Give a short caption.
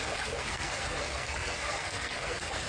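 A small, slow-flowing clear stream trickling, low and steady.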